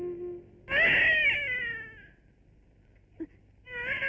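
A drawn-out, high wailing cry about a second in, lasting just over a second and falling in pitch, then a brief faint sound near the end.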